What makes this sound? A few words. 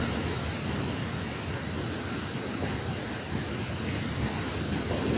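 noise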